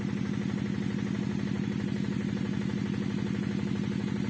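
Small engine-driven water pump running steadily with an even, fast throb, pumping water into a fish pond.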